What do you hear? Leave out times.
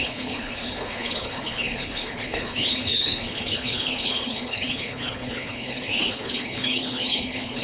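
Canaries chirping and singing in a continuous run of quick, high trills and tweets, over a steady low hum.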